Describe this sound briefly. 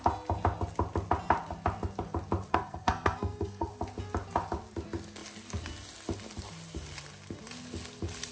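Scrambled eggs sizzling in a non-stick frying pan while a wooden slotted spatula stirs and scrapes them against the pan in quick, repeated strokes.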